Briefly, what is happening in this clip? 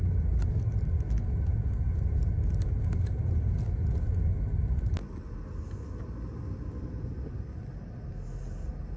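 City street ambience: a steady low rumble of passing car traffic.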